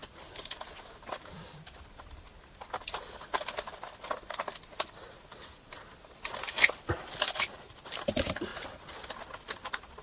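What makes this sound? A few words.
handling noise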